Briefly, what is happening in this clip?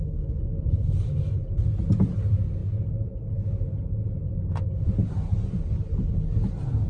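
Steady rumble and hum of a gondola cabin running on its haul rope, heard from inside the cabin.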